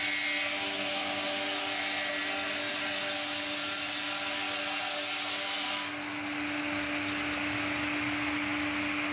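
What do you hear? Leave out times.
Twin-blade horizontal circular sawmill running with a steady hum.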